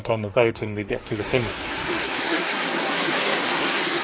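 A man's voice for the first second and a half, then the steady rush of wind and sea spray on board a racing trimaran driving fast through rough waves, with a faint steady hum under it.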